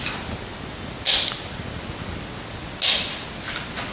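Two sharp snips, about two seconds apart: shears cutting through a flower stem as it is trimmed down for the arrangement.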